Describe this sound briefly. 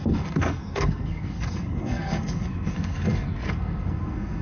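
Knocks and bumps as a timber wall plate is handled and set down along the top of a block wall.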